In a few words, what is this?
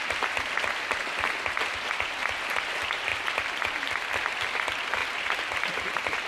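applause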